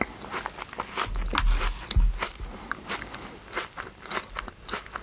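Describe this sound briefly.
A person biting and chewing pieces of crisp apple close to the microphone, with crunching.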